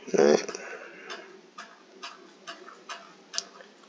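Short, evenly spaced clicks, about two a second, from a computer mouse as the document is scrolled. A brief voiced murmur comes about half a second in and is the loudest sound.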